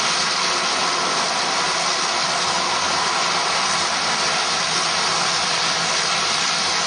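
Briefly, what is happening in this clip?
Steady roar of a small twin-engine turboprop plane's engines as it rolls up the runway toward the apron after landing.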